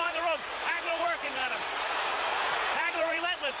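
A man's voice talking over a steady crowd din that swells for about a second in the middle.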